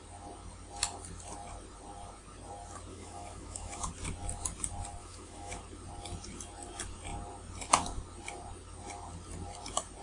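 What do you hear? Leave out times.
Computer keyboard keys clicking irregularly as a command is typed.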